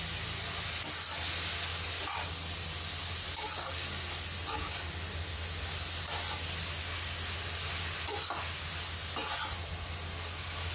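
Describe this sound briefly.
Fried vermicelli sizzling in ghee with sugar and a splash of milk in a nonstick pan as the sugar melts on a low flame.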